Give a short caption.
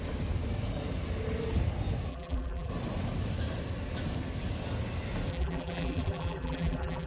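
Norfolk Southern intermodal freight train rolling past, a loud, steady low rumble of wheels on rail.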